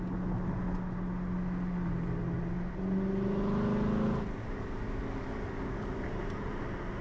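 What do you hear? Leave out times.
The 5.0-litre V8 of a 2012 Hyundai Genesis R-Spec running on E85, heard from inside the cabin: a steady low cruise.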